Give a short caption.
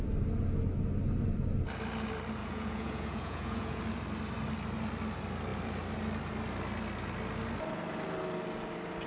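Heavy farm machinery running during maize chopping.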